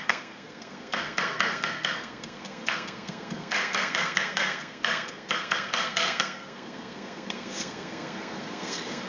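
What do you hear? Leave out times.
Two metal ice cream roll spatulas chopping bitter gourd into milk on a metal cold plate.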